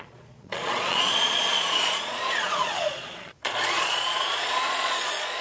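DeWalt miter saw cutting wooden boards twice. The motor starts with a loud high whine about half a second in, runs through the cut, and the whine falls steeply as the blade spins down. The second cut comes straight after and ends the same way near the end.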